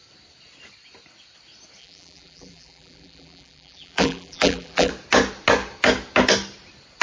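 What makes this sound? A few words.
wood chopping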